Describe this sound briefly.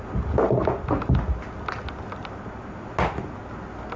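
Cat shifting and rolling inside a clear plastic storage box: scattered knocks and scrapes of its paws and body against the plastic walls.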